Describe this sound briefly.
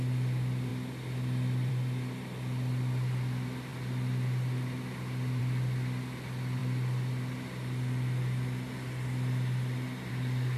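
Cabin drone of a twin-engine propeller aircraft in flight.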